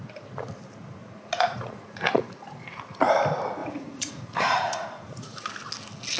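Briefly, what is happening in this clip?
Close-miked eating: crisp crunches and chewing as lettuce wraps filled with braised pig's feet (jokbal) are bitten into.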